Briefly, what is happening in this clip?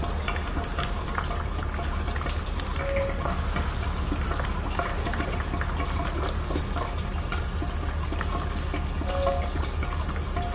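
Fuel pouring steadily from an upturned plastic jug through a flexible spout into a motorcycle's fuel tank, with small trickling ticks over a low steady shop hum. The tank is being filled to the top for winter storage.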